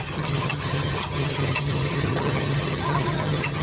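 Heavy diesel truck engine idling steadily with a low pulsing throb, with a sharp click about twice a second.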